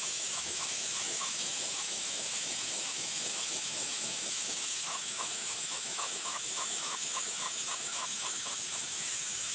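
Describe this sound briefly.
Compressed-air gravity-feed spray gun hissing steadily as it sprays paint onto a motorcycle wheel rim.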